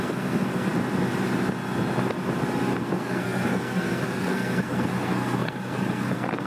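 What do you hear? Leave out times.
Fishing boat's engine running steadily at cruising speed, with the rush of the churning wake water and wind buffeting the microphone.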